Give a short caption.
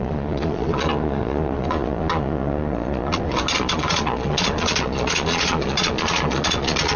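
A heavy tow truck's engine idling steadily.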